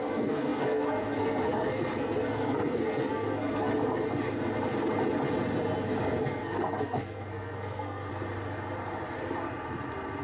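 Articulated Talgo passenger coaches rolling past at speed, their wheels clattering and knocking over the rail joints. About seven seconds in the clatter stops as the train clears, leaving a quieter steady rumble.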